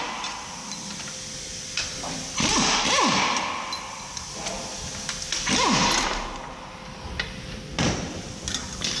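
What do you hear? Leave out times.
Power wrench undoing bolts on the underside of a diesel engine block.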